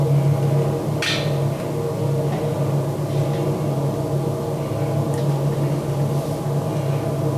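Steady low mechanical hum with a single sharp click about a second in.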